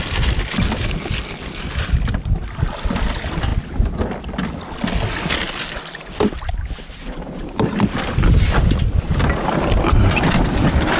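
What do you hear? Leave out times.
Water washing along the hull of a San Juan 21 sailboat under way, with wind on the microphone.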